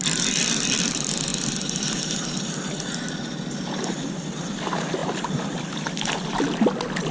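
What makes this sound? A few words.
water splash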